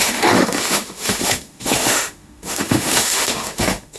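Scissors cutting through packing tape on a cardboard shipping box, with cardboard and plastic crinkling and scraping in irregular bursts.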